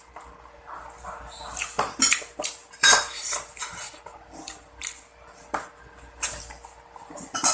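Scattered clinks and knocks of a plate and a metal spoon during a meal eaten by hand, mixed with mouth sounds of chewing. The sharpest knock comes about two and a half seconds in.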